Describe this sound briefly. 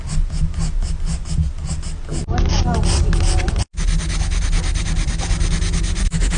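Coloured pencil scratching on sketchbook paper in quick, repeated short strokes as hair is shaded in, with two brief silent breaks.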